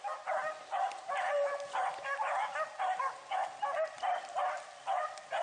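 Pack of beagles baying in quick succession, their calls overlapping: hounds giving tongue as they run a rabbit's scent trail.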